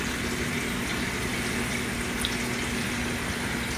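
Steady rush of moving water with an even low hum from a large reef aquarium's circulation pumps and filtration.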